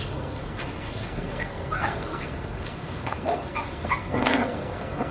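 Staffordshire bull terrier puppies, about five weeks old, whimpering and squeaking in many short, faint cries, with one brief louder sound about four and a half seconds in.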